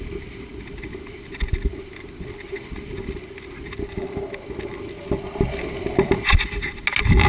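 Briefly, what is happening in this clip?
Wind rumbling over the microphone of a GoPro hanging beneath a kite, with scattered knocks and rattles as the swaying camera rig jolts on the line.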